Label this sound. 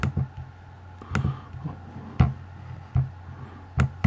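computer clicks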